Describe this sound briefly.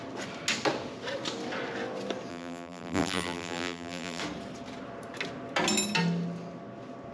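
Scattered metal clinks and knocks as hands and a wrench work at a bolt on the base of a coin-laundry washer.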